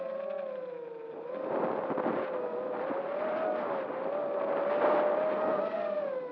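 FPV quadcopter's brushless motors whining, the pitch wavering and sliding with the throttle and dropping a little near the end. Two surges of rushing noise come over the whine, about one and a half seconds in and again about four and a half seconds in.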